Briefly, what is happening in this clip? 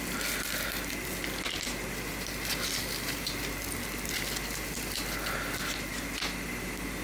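Thin rumali roti being torn and folded by hand: soft crinkling of the bread, with a few faint sharp clicks.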